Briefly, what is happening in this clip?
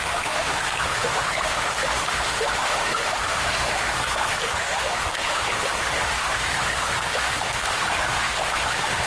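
Steady trickle of circulating aquarium water, a fine, even splashing that neither starts nor stops.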